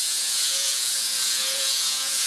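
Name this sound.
angle grinder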